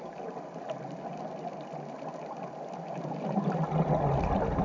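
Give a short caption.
Scuba diver breathing through a regulator underwater: a short hiss on each inhale.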